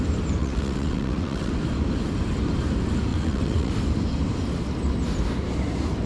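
Wind buffeting the microphone outdoors: a steady low rumble that stays even throughout.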